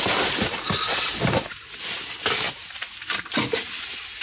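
Scattered small clicks and knocks with a few short rustles, from fishing rods, reels and gear being handled; the sharpest knock comes about three and a half seconds in.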